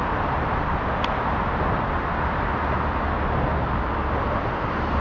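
Steady traffic rumble and road noise from the nearby elevated highway and streets, with one brief faint click about a second in.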